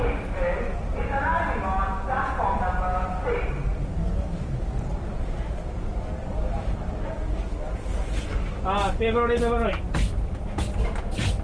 Varanasi Junction, maa surge balika intermediate collage, Railwayganj Colony, Varanasi, Uttar Pradesh, India - train leaving Varanassi
Varanassi Junction train station, waiting in train to leave